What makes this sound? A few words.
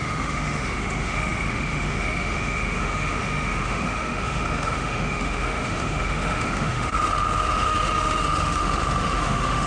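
barge engine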